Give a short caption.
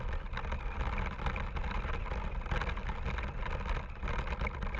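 Radio-controlled car driven over rough ground, recorded on board: its motor whine rises and falls with the throttle over a constant rumble and rattle from the terrain.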